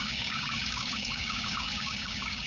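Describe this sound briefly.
Tap water running and splashing into a plastic colander of freshly picked chickweed in a stainless-steel sink as the greens are rinsed.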